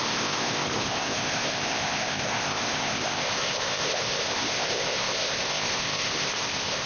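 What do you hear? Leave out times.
Waterfall in a forest, a steady dense rush of falling water.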